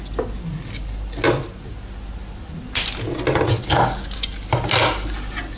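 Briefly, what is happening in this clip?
Scattered light clicks and taps of hands handling thin wires and the plastic shell of an opened telephone handset on a workbench, about nine in all.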